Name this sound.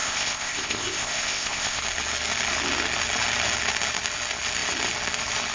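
wire welder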